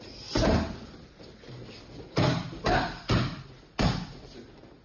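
Strikes landing on pads: five sharp thuds, three of them in a quick combination about half a second apart past the middle.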